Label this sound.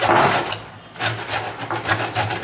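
grater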